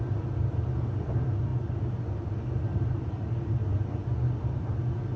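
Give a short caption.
Arçelik 3886KT heat-pump tumble dryer running, with laundry tumbling in the drum: a steady low hum that keeps an even level throughout.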